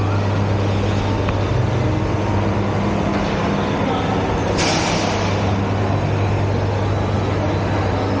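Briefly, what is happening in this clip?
Steady low droning hum of a shopping mall's indoor background.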